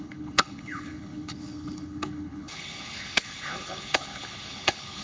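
Curved hand chopper hacking goat head and meat on a log: sharp single chops, one about half a second in, then three more a little under a second apart in the second half.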